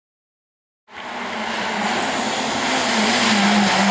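Honda Civic rally car's engine under power, coming closer and growing louder. The sound fades in about a second in, after silence, and its pitch wavers slightly as the revs change.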